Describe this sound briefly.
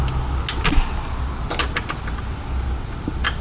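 Keys clicking and jangling.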